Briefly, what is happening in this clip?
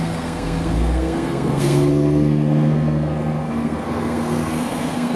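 ScotRail Class 170 Turbostar diesel multiple unit's underfloor diesel engines running steadily as the train pulls out past the platform.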